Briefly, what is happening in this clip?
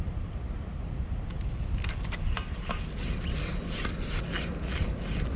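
Wind rumbling on the microphone.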